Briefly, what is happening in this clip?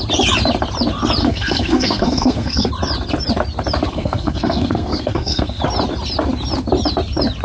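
A flock of young chickens clucking and peeping all through, with many short high chirps, as they peck at feed together.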